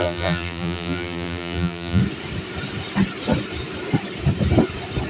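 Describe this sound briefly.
Passenger train running along the track, heard from on board: a steady rumble of wheels on rail with irregular clattering knocks.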